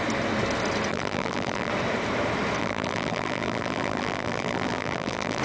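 Vehicle engine running steadily with tyre and road noise, heard from inside the cab while driving.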